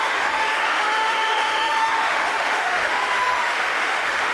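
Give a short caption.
Large audience clapping steadily, a dense, unbroken applause for an award.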